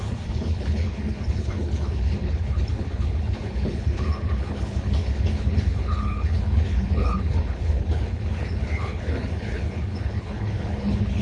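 Freight train of covered hopper cars rolling past close by: a steady low rumble of wheels on rail, with a few brief, faint high squeals now and then.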